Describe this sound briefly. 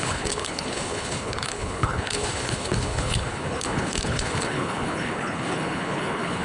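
Climbing hardware clinking.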